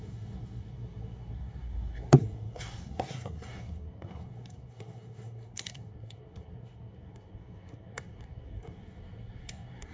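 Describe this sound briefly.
A cardboard product box handled on a table: scattered taps, thumps and scrapes as it is turned over and set down.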